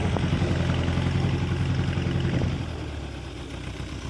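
Ursus C-4011 tractor's diesel engine running steadily as the tractor drives off, its sound dropping noticeably quieter a little over halfway through as it moves away.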